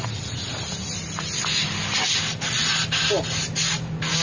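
Compressed air hissing from an air hose nozzle blowing brake dust out of a minibus's drum-brake hub. The hiss is steady at first, then comes in short bursts from about two seconds in.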